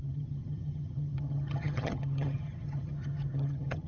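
Steady low hum of a car idling, heard from inside the cabin, with a few light clicks and knocks around two seconds in and again near the end.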